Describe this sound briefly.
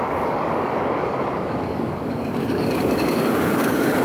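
Steel roller coaster's new Sky Rocket II trains running on test runs.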